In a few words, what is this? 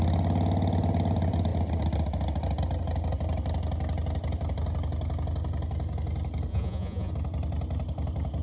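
motorcycle engine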